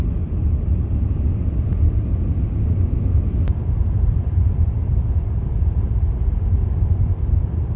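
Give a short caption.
Steady low rumble of road and tyre noise heard inside a moving car's cabin.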